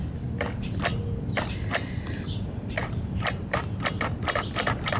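Sharp, irregular clicks, a few a second, from a two-stroke string trimmer's throttle trigger and cable linkage being worked by hand with the engine off.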